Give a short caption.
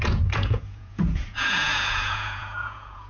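Clicks and knocks of an Indesit IWB71250 front-loading washing machine's door being tugged while its door lock stays engaged after the wash has ended. A long sigh follows.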